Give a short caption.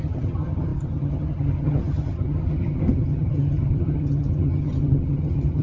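Passenger train running along the rails, heard from inside the carriage as a steady low rumble.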